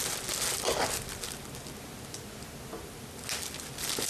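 Plastic shrink-wrap film crinkling faintly as it is handled at the sealer bar, with a sharp click a little under a second in and another near the end, and a quiet stretch between.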